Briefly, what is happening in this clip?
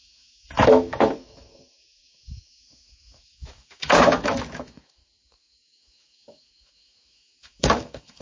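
Lengths of bamboo dropped and knocked together, each drop a short hollow wooden clatter; about six clatters.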